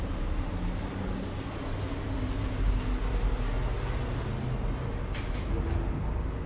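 Steady low mechanical rumble echoing along a long tunnel, with a few sharp clicks about five seconds in.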